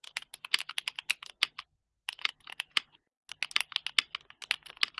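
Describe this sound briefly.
Typing on a Keychron Q1 aluminium mechanical keyboard with Gateron Phantom Red linear switches and GMK Blue Samurai keycaps, its case modded with foam and tape to damp the hollow ping.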